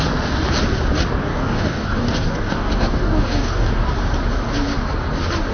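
Street ambience: a steady low rumble of traffic with faint, indistinct voices.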